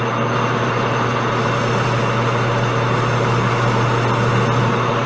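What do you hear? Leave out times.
Large Jet metal lathe running steadily with its spindle turning, a low hum over an even hiss.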